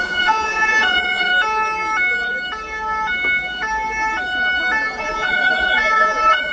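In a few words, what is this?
siren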